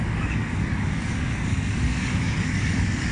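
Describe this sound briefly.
Wind rumbling on the microphone on a dusty, windy day, over a steady wash of road traffic.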